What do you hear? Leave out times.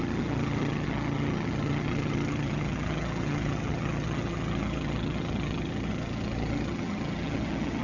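Small gasoline engine of a Norwood LM30 portable bandsaw mill running steadily under load while the band blade cuts through a log.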